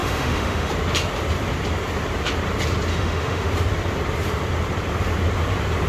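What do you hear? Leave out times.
Steady low machine hum.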